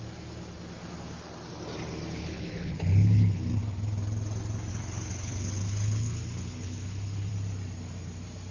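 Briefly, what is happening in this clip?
A pickup truck driving past on a dirt road.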